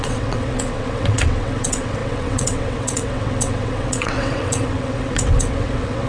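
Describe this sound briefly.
Computer keyboard and mouse clicks, irregular taps scattered throughout, over a steady low electrical hum.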